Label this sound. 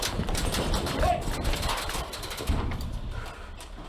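footsteps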